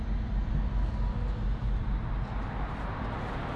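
Steady low rumble of road traffic and vehicle noise, even throughout, with no single sound standing out.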